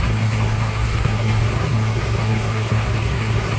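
Military M998 Humvee engine and drivetrain running steadily as it drives down the road, heard from inside the cab: a loud, even low drone.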